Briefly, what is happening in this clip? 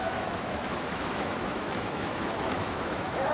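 Badminton rallies.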